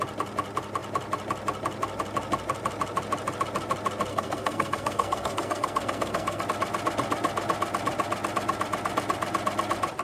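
Baby Lock Flatlock coverstitch machine running steadily at sewing speed, with a fast, even tick of each needle stroke, as it stitches 18 mm three-fold binding through a binder attachment onto thick sweatshirt-fleece knit. It stops near the end.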